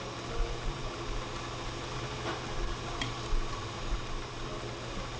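Steady hum and hiss of kitchen machinery running, with a single light click just before three seconds in.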